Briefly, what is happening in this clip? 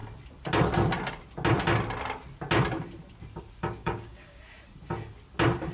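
Citroën 2CV flat-twin engine being turned over by hand with a tool on the crankshaft, to bring a valve fully open.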